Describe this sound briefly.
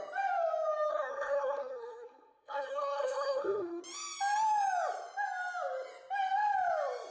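Harlequin Great Dane howling: about a dozen long howls in a row, each sliding down in pitch, with short breaks between.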